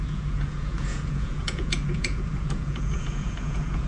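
Crankshaft of a Polaris SLT 750's three-cylinder two-stroke engine being turned by hand on its bearings, with a few light metallic clicks near the middle. The owner judges a crank bearing bad, the source of the metal found in the engine.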